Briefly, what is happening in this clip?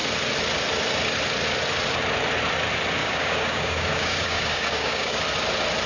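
High-pressure water hoses spraying hard against mud-caked trucks and tires, a dense steady hiss and splatter, with an engine running steadily underneath.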